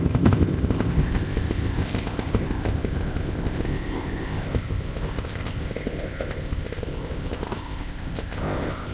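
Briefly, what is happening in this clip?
Trials motorcycle engines idling with a fast, even ticking beat, with a few short throttle blips.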